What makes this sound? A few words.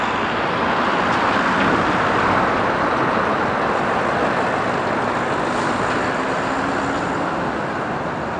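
truck traffic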